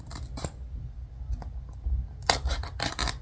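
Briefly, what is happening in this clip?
Plastic shrink-wrap on a DVD case being picked at, slit and torn off.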